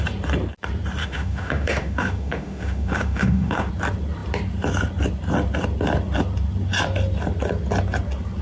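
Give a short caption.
A metal-tipped dotting tool scraping and crumbling pressed eyeshadow out of the pans of a plastic palette: a dense, uneven run of small scratchy clicks and scrapes.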